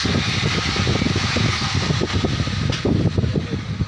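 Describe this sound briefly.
Heat gun blowing hot air onto vinyl skin being fitted to a camera battery grip: a steady rush of air with a low rumble and a faint motor whine.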